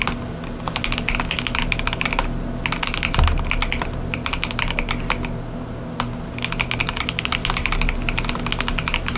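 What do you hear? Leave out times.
Typing on an Epomaker EK68 gasket-mount 65% mechanical keyboard fitted with Epomaker Flamingo linear switches.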